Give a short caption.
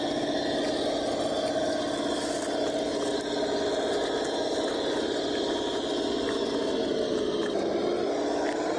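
Homemade six-wheel-drive radio-controlled truck's electric drive running with a steady whine.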